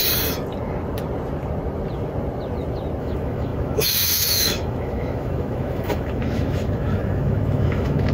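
Two short, loud whooshing rushes of air about four seconds apart, each coming with an overhead swing of a heavy hammer. Faint bird chirps sit underneath, and a low rumble builds near the end.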